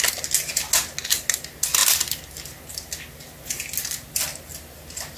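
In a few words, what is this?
plastic wrapper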